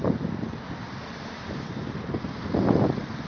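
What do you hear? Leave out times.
Street noise from road traffic.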